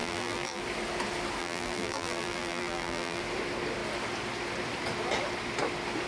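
Tteokgalbi patties sizzling steadily on a greasy flat-top griddle, with a few sharp clicks of a metal spatula against the griddle plate, and a faint steady hum underneath.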